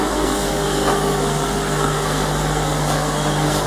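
Steady machine hum with one constant low tone under an even hiss, unchanging throughout.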